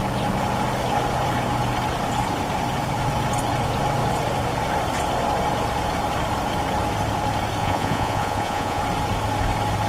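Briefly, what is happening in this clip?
A steady low mechanical hum that holds level, with a few faint high ticks over it.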